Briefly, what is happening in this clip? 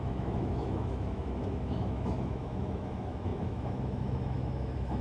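Yokohama subway 3000A train running, heard from on board: the whine of its Mitsubishi GTO-VVVF traction inverter and motors over steady wheel and track rumble. The whine holds steady.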